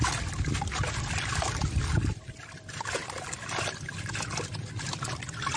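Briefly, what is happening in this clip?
A sand-cement block crumbled by hand over a tub of water: gritty crunching and crackling as pieces break away, with sand and crumbs trickling and splashing into the water.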